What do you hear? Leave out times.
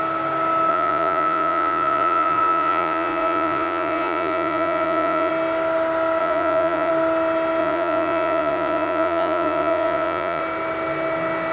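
Ship's deck crane running, heard from inside the operator's cab: a steady machine whine held at one pitch.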